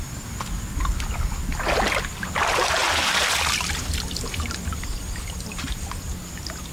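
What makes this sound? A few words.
wading splashes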